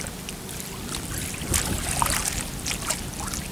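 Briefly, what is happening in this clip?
Pond water lapping, with scattered small splashes and clicks, under a steady rumble of wind on the microphone.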